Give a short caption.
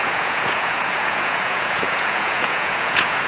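Steady rush of water from a small waterfall and its stream.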